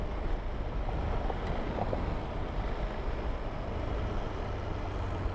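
KTM 390 Adventure single-cylinder motorcycle riding at low speed on a gravel dirt track: steady engine and tyre noise with a low wind rumble on the microphone.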